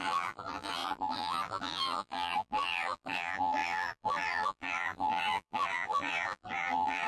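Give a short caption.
White-breasted waterhen (ruak-ruak), a female's call, giving a fast, unbroken run of harsh, croaking calls, broken only by short gaps.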